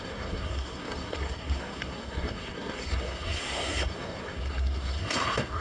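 Cooking at a pot over an outdoor wood fire: a low steady rumble, a short hiss about three and a half seconds in, then two sharp knocks near the end.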